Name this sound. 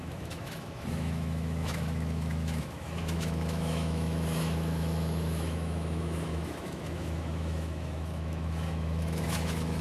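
truck engine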